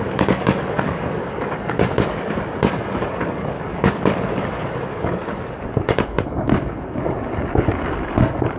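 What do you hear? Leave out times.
Fireworks display going off: a long, irregular run of sharp bangs, often several in quick succession, over continuous crackling.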